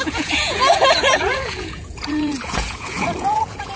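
Water splashing as people swim and move in the sea beside an inflatable banana boat, with several voices talking and calling out over it. A single sharp thump comes about two and a half seconds in.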